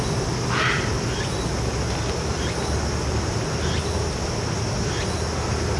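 Insects chirping steadily in a continuous high trill, with one short louder sound about half a second in.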